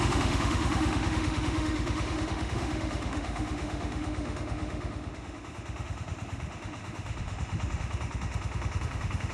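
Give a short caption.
Small homemade mini tractor's engine running with a rapid, even beat while pulling a trailer loaded with sacks.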